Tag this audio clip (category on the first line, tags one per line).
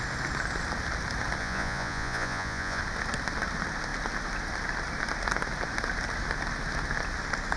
Soundscapes > Nature
nature
field-recording
soundscape
natural-soundscape
alice-holt-forest
modified-soundscape
artistic-intervention
Dendrophone
weather-data
raspberry-pi
data-to-sound
sound-installation
phenological-recording